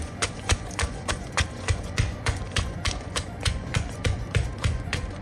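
Pestle pounding garlic in a mortar: a steady run of dull strikes, about three to four a second, that stops near the end.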